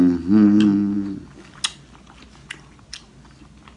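A man's low, drawn-out 'mmm' of enjoyment, held in two parts over about the first second and a half, then chewing of crab meat with scattered small mouth clicks and smacks.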